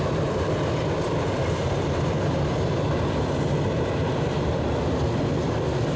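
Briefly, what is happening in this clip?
CSX freight train's tank cars and boxcars rolling past: a steady, loud rumble of steel wheels on rail that holds unchanged as car after car goes by.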